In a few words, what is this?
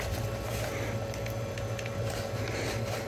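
spudger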